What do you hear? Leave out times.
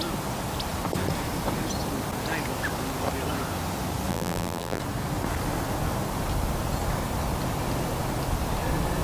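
Two golf shots, each a single sharp click of a club striking the ball.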